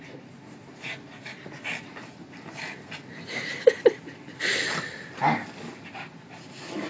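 Small dog panting in short huffs while play-wrestling on a bed, with two brief squeaks about three and a half seconds in and a louder breathy burst just after.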